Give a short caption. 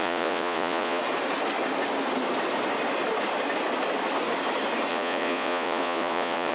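Norfolk Southern maintenance-of-way train's flatcars, loaded with track machines, rolling past close by at speed: a steady, loud noise of steel wheels running on the rails.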